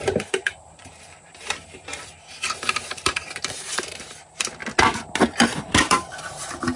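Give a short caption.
Sequins and confetti being poured and shaken from small plastic cups onto slime in a glass dish, a light rustle with scattered sharp clicks and taps of the plastic containers, four of them loud.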